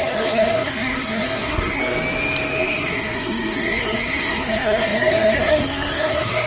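Shark upright vacuum cleaner running while pushed over carpet: a steady motor whine with a higher tone that slowly rises and falls.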